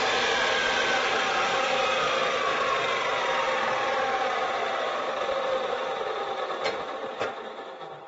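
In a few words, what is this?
chop saw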